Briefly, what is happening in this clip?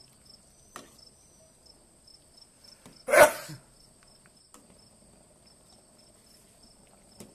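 Crickets chirping in a steady pulsing trill.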